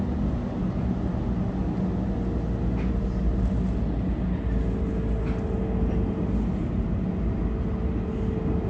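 Running noise of a JR 313 series electric train: a steady rumble of wheels on rail with a faint steady hum that dies away a little before the end, and a few sharp clicks.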